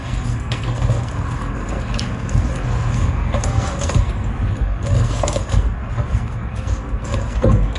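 Pieces of raw, cut croaker fish handled in a plastic colander: soft wet squishes and small irregular clicks, with one louder thump near the end.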